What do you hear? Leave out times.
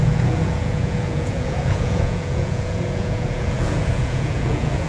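Steady low mechanical rumble, like a motor running.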